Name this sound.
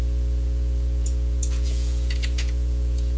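computer mouse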